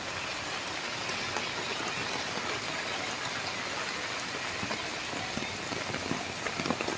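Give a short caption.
Steady rain falling on wet paved ground: an even hiss with scattered sharp drop ticks.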